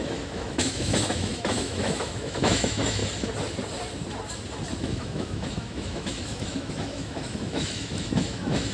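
Indian Railways passenger coach of the 17405 Krishna Express running along the track, heard from its open doorway. A continuous rumble is broken by irregular sharp clacks of the wheels over rail joints.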